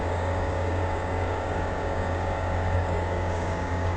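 A steady low hum with a faint hiss over it, unchanging throughout, with no sizzling of frying.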